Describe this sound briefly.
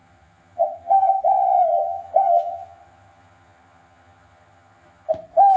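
AT100 battery bird-lure speaker playing a recorded bird call.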